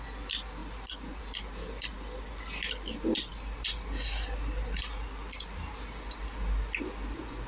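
Close-miked chewing of fried momo dumplings: sharp wet mouth clicks about twice a second. A louder noisy bite comes near the end as another momo goes into the mouth.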